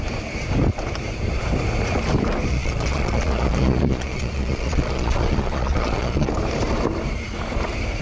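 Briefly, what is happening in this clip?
Mountain bike descending a dirt trail: wind rushing over the action camera's microphone, with the tyres rolling on dirt and the bike rattling over bumps in frequent short knocks.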